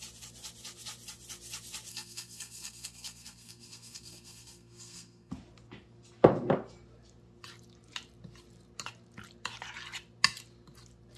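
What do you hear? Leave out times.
Metal spoon stirring and mashing soft eggplant bharta in a bowl.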